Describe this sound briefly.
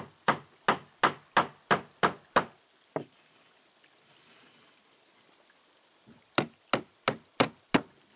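Hammer driving nails into wooden cladding boards.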